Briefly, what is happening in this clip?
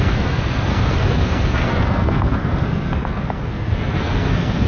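Wind buffeting an action camera's microphone on a moving bicycle, a steady low rumble, mixed with sea surf breaking and washing up the shore.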